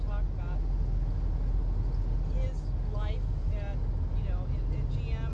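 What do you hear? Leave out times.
Steady engine and road drone inside an old car's cabin on the highway.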